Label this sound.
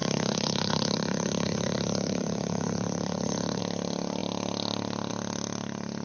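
longtail boat engine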